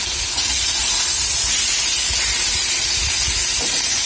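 Floured cube steaks sizzling in hot butter and oil in a skillet as they are turned over with tongs. The sizzle is steady and flares up briefly about two seconds in.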